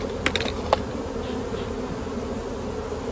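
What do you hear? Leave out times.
Honeybees buzzing steadily around an opened hive, a dense, even hum, with a few brief louder buzzes now and then.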